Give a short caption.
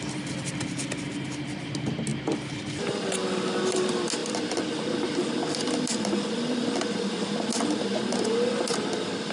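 Okra pods and a paper towel being handled on a plastic cutting board, with soft scattered taps.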